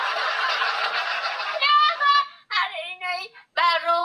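A woman laughing, a breathy, unpitched laugh for nearly two seconds, then talking in short bursts.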